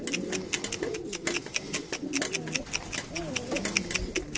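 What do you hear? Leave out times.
Several buchón valenciano (Valencian pouter) pigeons cooing continuously and overlapping.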